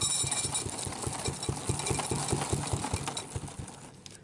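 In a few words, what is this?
plastic bag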